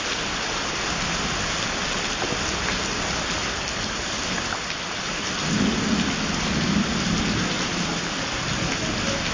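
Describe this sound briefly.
Heavy rain pouring steadily on trees and waterlogged ground.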